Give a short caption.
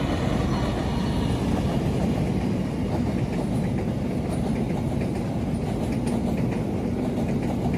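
Diesel-hauled passenger train crossing a steel railway bridge.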